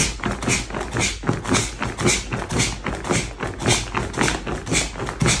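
Inflatable camping sleeping pad being pumped up through its built-in foot pump, pressed by foot about twice a second. Each stroke gives a short rush of air with a soft thump.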